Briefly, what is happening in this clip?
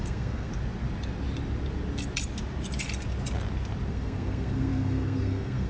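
Light plastic clicks and rattles from small trim pieces being handled and worked with a plastic pry tool, in scattered bunches, over a steady low rumble.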